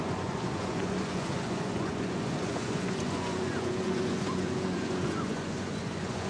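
Motorboat engines running as boats pass through the inlet: a steady drone that drops away about five seconds in, over a steady hiss of wind and water.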